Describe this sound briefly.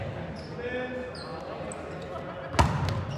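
A volleyball rally in a large gym. Sharp slaps of hands hitting the ball ring out in the hall.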